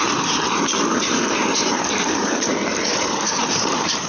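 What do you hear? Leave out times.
Skateboard riding.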